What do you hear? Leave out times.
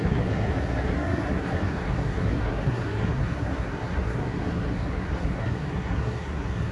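R62A subway train running express on an elevated steel structure, a steady rumble of wheels on rails easing slightly as it pulls away, with a faint high whine.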